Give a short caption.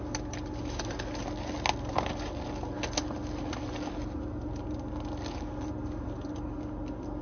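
Soft rustling and crinkling of a plastic zip-top bag and a paper box as dry fish batter mix is poured into the bag and pieces of fish fillet are dropped in, with a few light clicks over a steady low hum.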